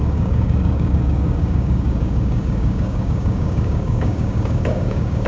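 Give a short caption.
Diesel tipper dump truck's engine running steadily.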